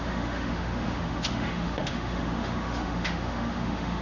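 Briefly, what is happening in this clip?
A steady mechanical hum throughout, with scattered soft clicks and crackles from kubos flatbread being torn and eaten by hand.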